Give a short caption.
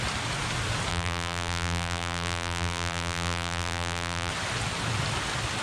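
Heavy rain pouring steadily onto open water, with a low rumble underneath that swells now and then.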